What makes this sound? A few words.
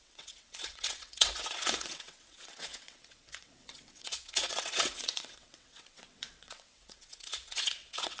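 card pack wrapper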